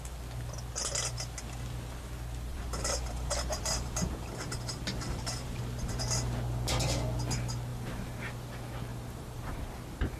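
Food crackling and spitting on a hot Blackstone flat-top griddle in scattered clusters of short pops, over a steady low hum. Chunks of potato are tipped onto the griddle from a steel bowl near the start.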